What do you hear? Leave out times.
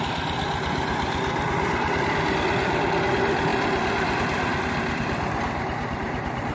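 Two-wheel walking tractor's single-cylinder diesel engine running under load with a fast, steady chug as it drives a rotary tiller through dry rice stubble.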